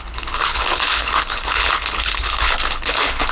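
Foil wrapper of a 2019-20 SP Game Used hockey card pack crinkling in the hands as it is worked open, a continuous run of irregular crinkles.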